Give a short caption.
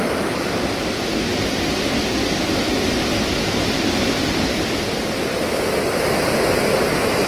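Waterfall rushing.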